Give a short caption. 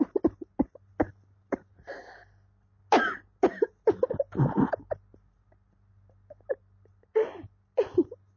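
A run of short coughs.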